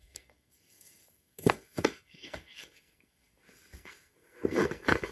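Cardboard product box being handled and opened: a few sharp knocks about one and a half seconds in, then steady rustling and scraping of cardboard from about four and a half seconds in.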